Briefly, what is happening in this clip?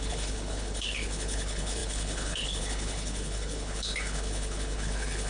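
Graphite pencil shading on paper: faint scratching of the lead.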